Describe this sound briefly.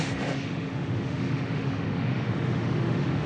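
Speedboat engines running at speed: a steady engine drone that changes abruptly in level several times, with a few short sharp hits.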